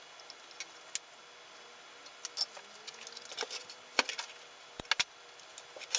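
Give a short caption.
Light clicks and taps from handling a circuit board and wires.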